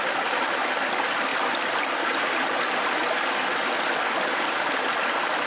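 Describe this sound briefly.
Shallow rocky stream running steadily, water spilling over a small cascade between boulders into a pool: an even, unbroken rush with little low rumble.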